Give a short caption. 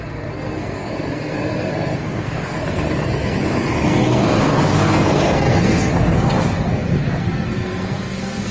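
A car passing close by.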